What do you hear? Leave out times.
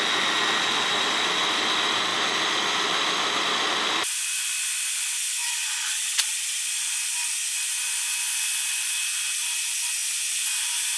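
Mafell Z5Ec portable bandsaw, mounted upside down as a table bandsaw, running and cutting a curved profile through a block of wood.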